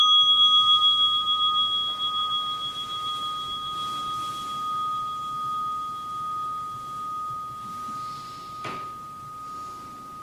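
A single meditation bell strike, ringing out with a slow wavering pulse and fading gradually over about ten seconds, marking the end of the sitting. A brief knock about eight and a half seconds in.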